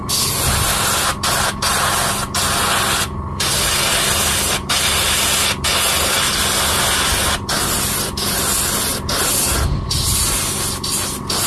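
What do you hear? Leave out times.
Airbrush spraying paint with a steady hiss, cut by many brief pauses where the trigger is let off, over a faint steady hum.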